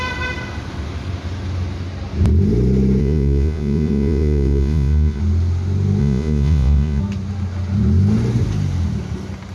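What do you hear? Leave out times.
Maruti Suzuki Ciaz Hybrid's engine idling and being revved again and again through an aftermarket HKS Hyper Power exhaust, the pitch rising and falling with each rev.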